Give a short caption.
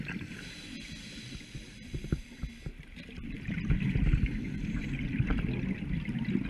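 Scuba diver breathing through a regulator underwater.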